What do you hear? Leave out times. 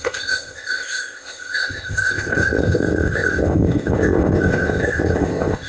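Bells on a grazing flock of sheep clinking and ringing irregularly as the animals move, over a steady low rustle of the flock and the walker going through dry scrub.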